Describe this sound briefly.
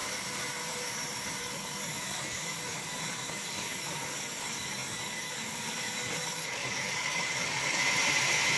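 Large sawmill band saw running and ripping a timber slab lengthwise.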